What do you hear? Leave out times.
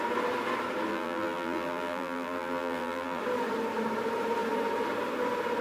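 Heavy machine engine running steadily under load, with a high steady whine held over the engine noise.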